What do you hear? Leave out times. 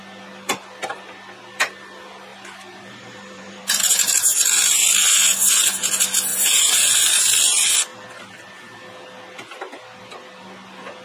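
MIG welder welding sheet steel, its arc crackling in bursts.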